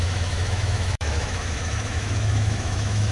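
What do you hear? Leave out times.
GMC Terrain's 3.0-litre V6 idling with a steady low hum, heard from outside the vehicle. The sound drops out briefly a few times.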